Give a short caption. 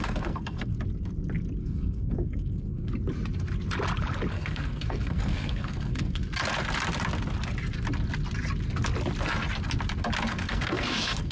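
Irregular clicks, scrapes and clatters of crabs and crabbing gear being handled on a boat deck, over a steady low rumble.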